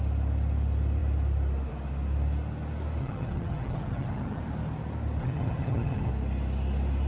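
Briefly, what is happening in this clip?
Massey-Harris 44 tractor engine running steadily at low speed, its note dropping and rising a few times.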